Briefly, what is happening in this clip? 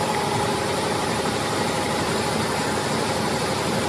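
Darin DRC-75 cereal bar forming and cutting machine running, a steady mechanical hum and whine of several held tones from its motors and drives.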